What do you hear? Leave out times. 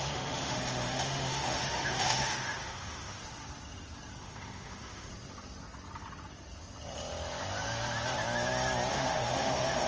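Small two-stroke engine of a handheld lawn tool running, its pitch dipping and climbing again several times as the throttle is eased and opened.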